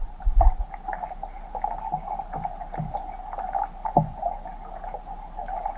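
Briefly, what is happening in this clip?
A faint, steady chorus of calling animals, unbroken throughout, over a thin high hiss, with a few soft knocks.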